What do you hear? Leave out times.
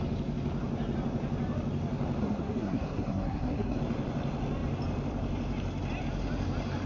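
Boat engine running steadily at low speed, a continuous low droning hum.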